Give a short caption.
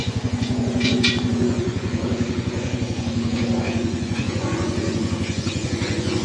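Gas pressure washer's small engine running steadily under load.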